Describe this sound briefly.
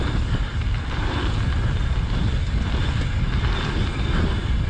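Wind buffeting an action camera's microphone as a mountain bike rolls along a hard-packed dirt trail, with tyre noise and scattered light clicks and rattles from the bike.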